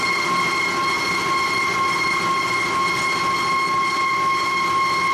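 Steady high-pitched machine whine with overtones over a low hum, from forge machinery running between blows; no hammer blow is struck.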